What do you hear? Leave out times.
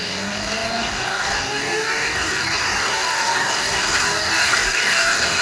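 TM4 electric drive motor spinning up under throttle through its reduction gearbox, a whine of several tones that rises in pitch and grows steadily louder, levels off.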